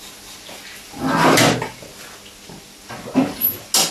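A kitchen drawer sliding, loudest about a second in, followed by a softer knock and a sharp click near the end.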